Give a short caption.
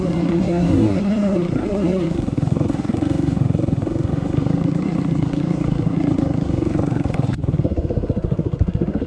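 Dirt bike engine running and revved up and down again and again on a steep, rocky climb.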